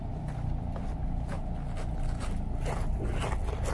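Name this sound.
footsteps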